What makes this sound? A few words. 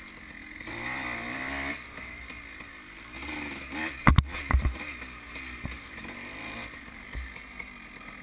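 dirt bike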